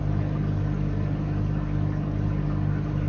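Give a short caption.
Aquarium running: a steady low hum from its pump with water pouring and bubbling into the tank.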